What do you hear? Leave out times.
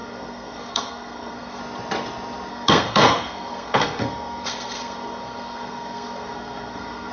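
Hammer tapping small nails into a board to tack down a squirrel tail. A couple of light taps come first.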